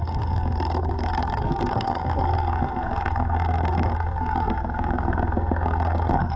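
A sailboat's inboard engine idling steadily, heard underwater beside the hull next to the propeller, which has debris wrapped around it.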